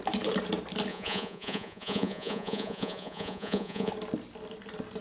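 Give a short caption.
Half a litre of Carnation milk poured into a container of blended strawberry and banana.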